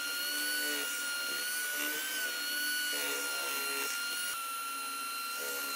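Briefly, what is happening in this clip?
Electric hand mixer running, its beaters whipping thick cake batter in a glass bowl.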